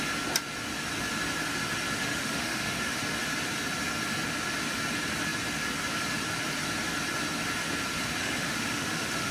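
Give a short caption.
Steady whir of machinery in an IMAX 70mm film projection booth: fans and blowers running evenly.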